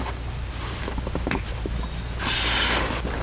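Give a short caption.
Bedding and a cushion rustling as a person kneels and moves on a car-boot mattress: two spells of fabric swishing, with a couple of light knocks early on, over a steady low hum.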